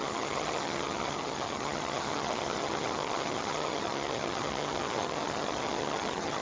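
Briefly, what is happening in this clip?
Steady, loud rush of a waterfall pouring into a pool, with the fast stream running over stones below it.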